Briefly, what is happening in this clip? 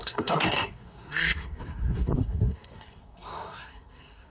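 Hands working a car's wiper motor and linkage into place under the bonnet.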